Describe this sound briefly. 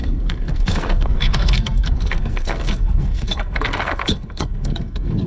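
Anchor chain clanking and rattling link by link over the bow roller as the anchor is hauled up.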